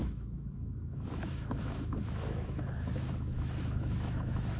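A pedal-drive kayak under way on calm water: wind rumbling on the microphone over the sound of the hull moving through the water, with faint regular ticks.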